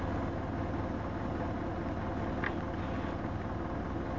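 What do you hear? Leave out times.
Hino SDG-HX9JLCE (Poncho) small city bus running along its route, its diesel engine giving a steady hum.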